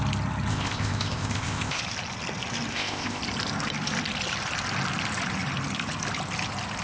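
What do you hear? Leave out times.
Water from a garden hose overflowing the rim of a plastic tub and pouring steadily into a muddy puddle, a continuous splashing trickle.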